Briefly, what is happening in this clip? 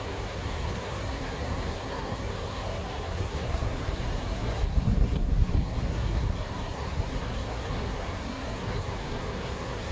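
Storm wind and rain.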